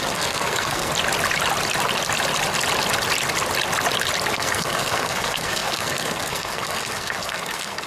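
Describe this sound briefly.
Small stream running steadily, a continuous rush of water with many tiny splashes.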